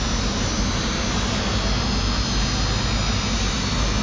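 Steady machinery drone, a low hum with a constant hiss over it.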